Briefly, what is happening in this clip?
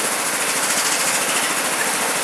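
Miniature railway train running along the track: a steady rattle of wheels on the rails, with scattered sharp clicks.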